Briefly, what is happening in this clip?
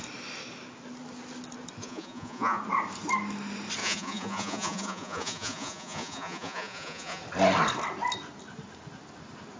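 Dogs whimpering and yipping in scattered short calls, with sharp clicks and knocks in between.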